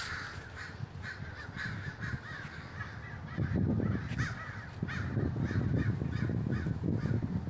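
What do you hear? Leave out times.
A large flock of American crows cawing, many calls overlapping without pause.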